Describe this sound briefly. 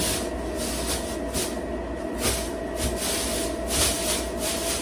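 Plastic liner and sauna-blanket fabric rustling in repeated short swishes as they are smoothed and spread out by hand, over a faint steady hum.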